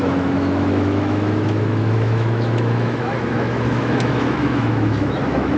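Car engine running with a hum that rises slowly in pitch as the car picks up speed, then eases off about five seconds in.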